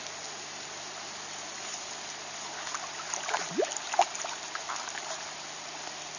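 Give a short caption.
Steady rain falling on a river and its bank, with scattered drops pattering.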